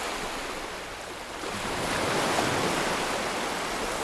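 Ocean surf: small waves washing onto a beach, a steady rush that swells a little louder about two seconds in.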